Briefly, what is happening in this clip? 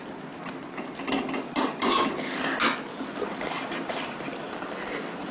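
Metal ladle scraping and clinking against a metal kadai as a wet tomato-onion gravy is stirred, in irregular strokes with short pauses.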